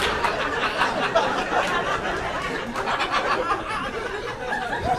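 Comedy club audience laughing, the laughter tapering off.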